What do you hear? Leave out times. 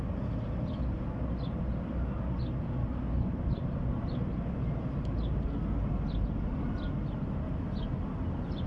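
Steady low rumble of street or traffic noise.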